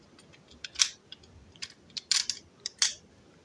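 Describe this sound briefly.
Small plastic toy train parts being handled and fitted together: scattered light clicks and taps at irregular intervals.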